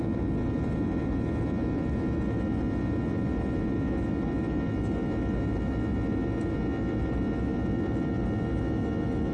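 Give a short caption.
Boeing 737's twin jet engines at takeoff thrust, heard from inside the cabin during the takeoff roll.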